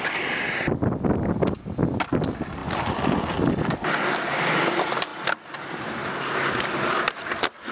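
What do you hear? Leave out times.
Skateboard wheels rolling on concrete, with many sharp clacks of the board popping and landing. The sound changes abruptly several times.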